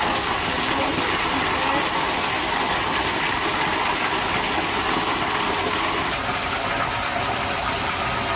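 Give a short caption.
Narrow waterfall splashing steadily onto rocks, a constant rushing of water.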